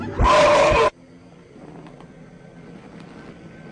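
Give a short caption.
Eerie soundtrack of a horror clip: pitched, wavering sounds and a fast stuttering pulse build to a loud burst.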